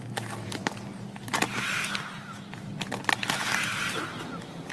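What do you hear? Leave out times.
Matte black vinyl wrap film crinkling and crackling as it is stretched and pressed by hand over a motorcycle body panel, with irregular sharp crackles and a few short patches of hiss, over a faint steady low hum.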